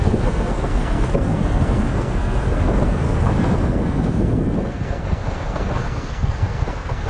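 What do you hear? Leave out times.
Wind buffeting the microphone of a vehicle-mounted camera over the steady running noise of a four-wheel drive travelling on a gravel road.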